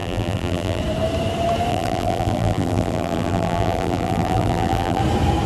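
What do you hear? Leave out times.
A JR Central 313-series electric train pulls out of the platform.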